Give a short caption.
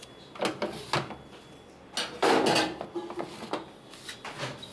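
Irregular knocks, clatters and short scrapes of parts and tools being handled inside a washing machine's opened cabinet.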